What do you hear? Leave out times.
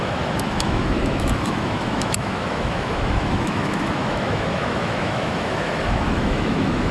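Steady rushing noise of wind on the microphone.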